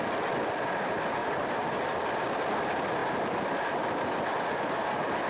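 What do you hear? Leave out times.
Passenger train running steadily along the track, heard at an open coach window: a constant rumble of wheels on rail and rushing air, with a faint steady whine over it.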